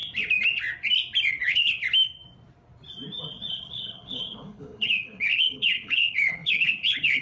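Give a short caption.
Caged red-billed leiothrix (Pekin robin) singing energetically.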